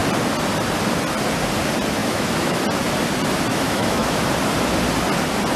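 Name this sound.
weir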